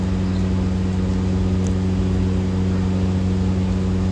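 Steady low hum with an even, unchanging pitch, from a running machine or electrical hum in the workshop, with a faint light tick or two of parts being handled.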